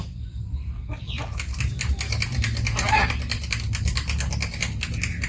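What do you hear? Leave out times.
Quick rubbing and clicking of a small plastic baby milk bottle rolled back and forth between the palms, mixing the milk.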